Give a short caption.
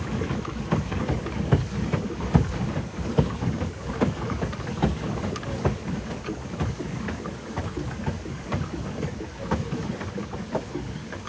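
Pedal boat under way: steady splashing and churning of water with a low rumble underneath and many small irregular splashes.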